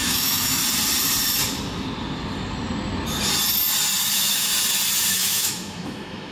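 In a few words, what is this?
train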